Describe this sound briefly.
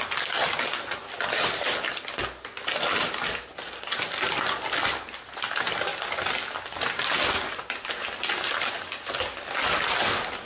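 Brown paper shipping bag crinkling and rustling in irregular bursts as hands pull it open.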